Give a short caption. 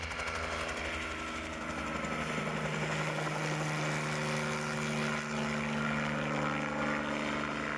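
Small crop-spraying helicopter making low passes: its rotor and engine drone fades as it flies off across the field and grows louder again as it comes back, the pitch sliding as it goes by.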